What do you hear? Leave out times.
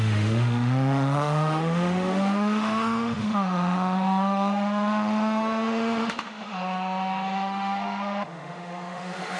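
Renault Clio RS race car's four-cylinder engine revving hard: the note drops as the car brakes into a bend and climbs again as it accelerates out. This happens several times over a series of passes.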